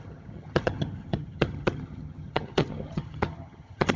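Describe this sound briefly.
Aerial fireworks going off in rapid succession.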